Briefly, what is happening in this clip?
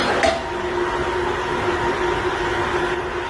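Metal cymbal stands being adjusted and set up by hand.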